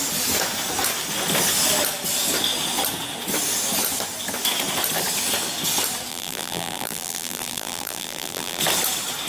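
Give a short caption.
Fully automatic four-colour pad printing machine running, printing plastic caps.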